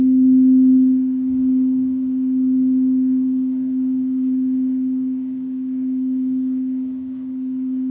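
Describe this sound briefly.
Crystal singing bowls ringing. One low bowl tone is held throughout with a slow wavering pulse.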